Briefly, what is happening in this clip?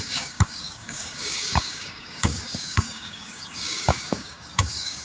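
Football being played in a teqball rally.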